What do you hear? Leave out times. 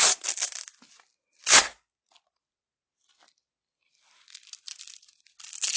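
Velcro hook pieces ripped off a Velcro-loop-covered wooden rolling pin at different speeds.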